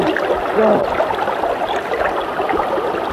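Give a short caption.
River current gurgling and rippling steadily, a continuous babble of moving water.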